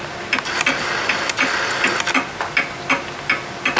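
Late-1920s Sessions Berkeley tambour mantel clock ticking: a loud, quick, steady tick from its mechanical movement.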